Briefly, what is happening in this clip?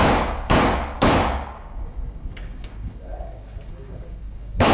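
Handgun shots fired in two fast strings, each shot sharp and loud with a short echo.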